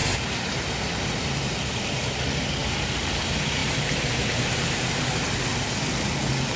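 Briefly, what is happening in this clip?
Road traffic on a wet road: diesel coaches and a pickup passing.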